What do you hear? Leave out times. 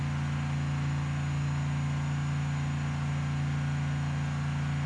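Mercedes GTD race car's 6.2-litre V8 idling steadily while warming up, an even low engine note with no revving.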